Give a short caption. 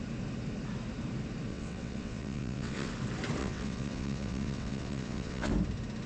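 Pickup truck engine idling steadily.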